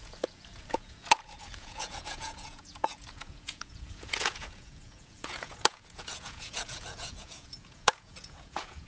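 A cleaver and a wet stingray being worked on a wooden chopping block: rubbing and scraping with scattered sharp knocks, the loudest about one and a half seconds in and again about eight seconds in.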